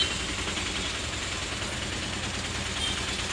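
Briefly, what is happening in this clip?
Auto-rickshaw engine running with a steady low throb, heard from inside the cab while riding in traffic.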